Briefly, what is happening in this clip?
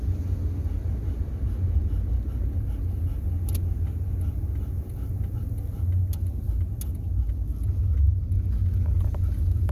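A car driving, heard from inside the cabin: a steady low rumble of engine and tyres on the road.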